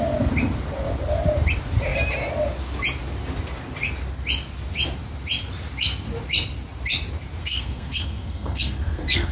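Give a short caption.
A dove cooing.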